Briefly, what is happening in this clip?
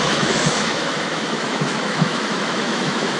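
Creek water running over rocks in a small cascade: a steady rushing.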